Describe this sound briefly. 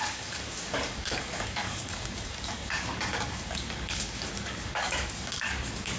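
Raindrops falling on a porch: scattered, irregular drips ticking and pattering over a faint steady hiss and a low rumble.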